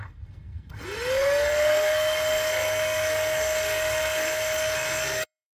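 Wet-and-dry vacuum cleaner switched on after a brief knock: its motor whines up to speed within about half a second, then runs with a steady high whine until it cuts off suddenly.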